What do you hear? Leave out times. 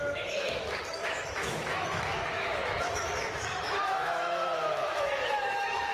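Sounds of a basketball game in a gymnasium: the ball bouncing on the hardwood floor, short sneaker squeaks and players' voices calling out, echoing in the hall.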